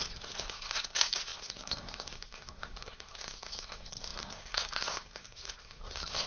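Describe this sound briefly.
Foil wrapper of a Topps baseball card jumbo pack being torn open and crinkled by hand.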